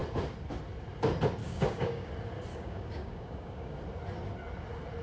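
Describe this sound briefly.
Hankyu 1000 series electric train with a Toshiba permanent-magnet synchronous motor drive, heard on board.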